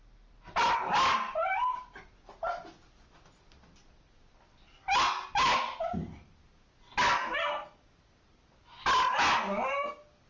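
Cairn terrier barking in short bouts of two sharp barks every few seconds, with a few smaller yelps between them, over the steady hiss of a running shower.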